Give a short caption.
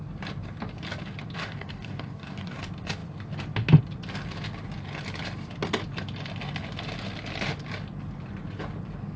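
Plastic packaging crinkling and rustling as a small figurine is unwrapped from a foil blind-box bag and a clear plastic inner bag.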